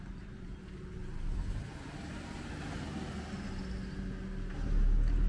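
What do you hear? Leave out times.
Street traffic: a motor vehicle's engine passing close.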